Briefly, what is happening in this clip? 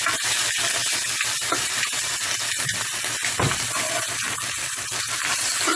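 Eggs sizzling as they fry in an Ozark Trail cast iron skillet, with a spatula repeatedly scraping and tapping on the pan bottom as the eggs are chopped and turned.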